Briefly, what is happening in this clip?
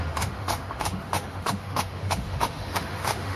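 Horse's hooves clip-clopping on an asphalt street as it pulls a carriage, a steady, even rhythm of sharp strikes.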